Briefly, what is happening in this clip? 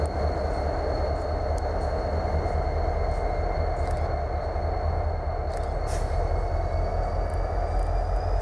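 Slow freight train of empty tank cars rolling by, with a steady low rumble from the Norfolk Southern EMD SD70ACe diesel locomotive shoving at the rear.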